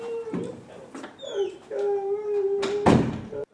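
A woman sobbing in long, wavering wailing cries. About three seconds in, a door slams once, loudly, and the sound then cuts off abruptly.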